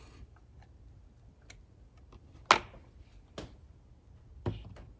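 3D-printed plastic parts of a model turboexpander casing clicking and knocking as they are handled and fitted together: light clicks, one sharp knock about two and a half seconds in, and two softer knocks later.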